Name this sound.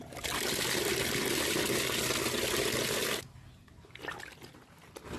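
water pouring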